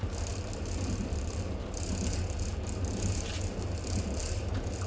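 Passenger train running, heard from inside the carriage: a steady low rumble and hiss with light rattling that comes and goes.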